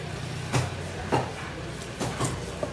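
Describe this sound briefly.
A large knife chopping through a tuna loin into steaks, striking the wooden cutting board in sharp thuds, about half a dozen at irregular intervals, over a steady low hum.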